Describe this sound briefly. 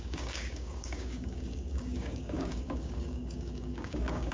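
Silicone spatula stirring and pressing a thick, sticky cornflour halwa mixture in a stainless steel pot.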